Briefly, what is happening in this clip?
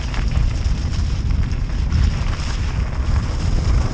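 Wind rumbling over the action camera's microphone as a Norco Aurum downhill mountain bike rolls down a gravel and dirt trail.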